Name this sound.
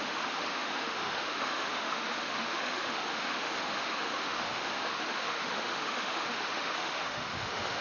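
stream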